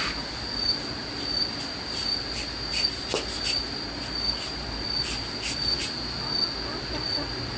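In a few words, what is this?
insect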